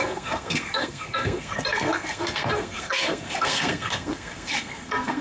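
Beehive smoker worked by hand: irregular puffs of air from its bellows, with light clicks and rattles of the metal can, two stronger puffs a little past the middle.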